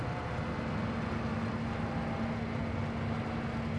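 Dockside crane's machinery running: a steady low mechanical rumble, joined about half a second in by a steady hum that holds on.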